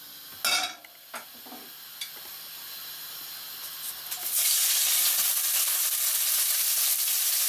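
Pieces of white fish going into hot olive oil in a wok and sizzling, the sizzle starting suddenly about four and a half seconds in and then holding steady. Before that come a few light knocks of wooden chopsticks at the wok.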